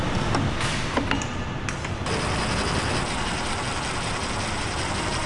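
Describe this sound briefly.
A ratchet wrench clicking rapidly as bolts are worked loose.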